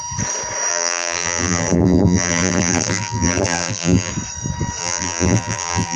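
Radio-controlled scale crawler climbing over rocks: a faint steady electric motor whine, with irregular scrabbling and knocking of its tyres and chassis on the rock that grows louder around the middle.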